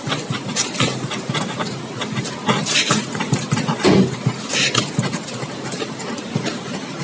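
Ballpoint pen writing on a sheet of paper: faint, irregular scratching strokes and light ticks as figures are written.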